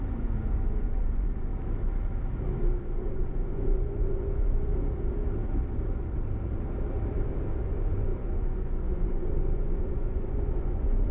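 Scania K420EB coach's rear-mounted inline six-cylinder diesel engine and road rumble, heard from inside the passenger cabin while under way. The engine note falls at the start, holds fairly steady through the middle, and begins to climb again near the end.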